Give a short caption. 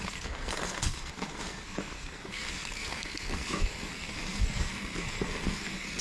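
Mountain bike rolling along a dirt trail: a steady rumble of tyres on the ground, with scattered clicks and rattles from the bike over bumps.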